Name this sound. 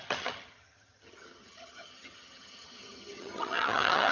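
audience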